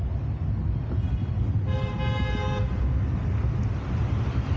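A vehicle horn honks once for about a second near the middle, over a steady low rumble of wind and road noise as the bicycle rides along a city street.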